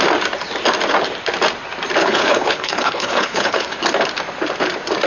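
Plastic wheels of a toddler's ride-on push car rolling and rattling over wooden deck boards, with irregular clicks and knocks as they cross the board gaps.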